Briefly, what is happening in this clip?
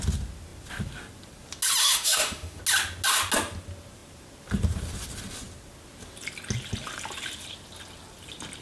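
Rubber-gloved hand rubbing and scraping across a wooden workbench.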